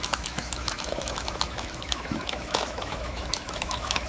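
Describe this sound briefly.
Plastic wrapping being handled off-picture, crinkling in irregular small crackles.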